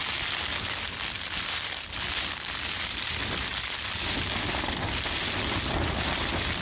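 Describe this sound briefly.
Strong wind gusts buffeting a Durston X-Mid 2P trekking-pole tent, heard from inside as the fly fabric flaps and shudders.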